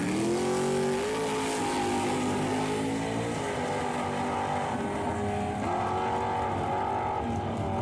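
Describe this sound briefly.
Drag-racing pickup truck's engine idling with a steady low rumble at the starting line.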